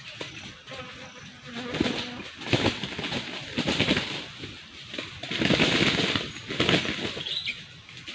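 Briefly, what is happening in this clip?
Junglefowl-cross chickens foraging in dry leaf litter.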